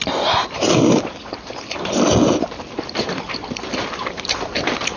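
A person slurping up a mouthful of stir-fried rice noodles, with two long noisy slurps about a second apart, followed by faint chewing clicks.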